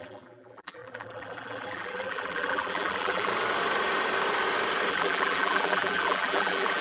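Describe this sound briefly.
A steady mechanical clatter with a constant high whine, like a small machine running.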